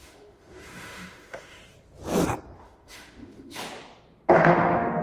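A duster rubbing across a whiteboard, faint scraping strokes with a few short louder swipes. About four seconds in, a sudden loud rushing noise cuts in and fades away over a second or so.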